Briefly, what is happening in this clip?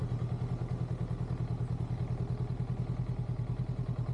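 Motorcycle engine running at low revs with an even, rapid beat.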